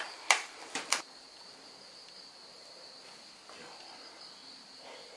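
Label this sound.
insect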